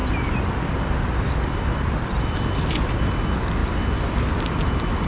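Steady low rumble of wind on the microphone, with a few faint high bird chirps and scattered clicks.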